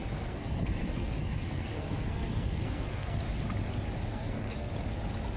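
Wind blowing on the microphone, a steady low rush, over the wash of water against a rocky seawall.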